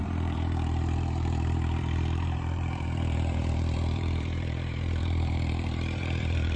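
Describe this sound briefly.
Swaraj tractor's diesel engine running steadily under load while pulling a cultivator through tilled soil. Its note shifts a little in pitch now and then.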